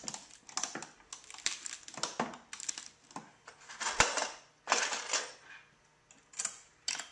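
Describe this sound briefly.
Steel strapping tools working a steel band on a wooden crate.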